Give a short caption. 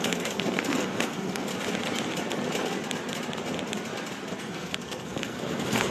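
Loaded shopping cart rolling across a concrete floor.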